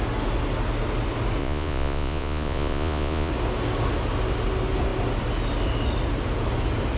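Steady rumble and wheel noise of a moving New York City subway car, heard from inside the car.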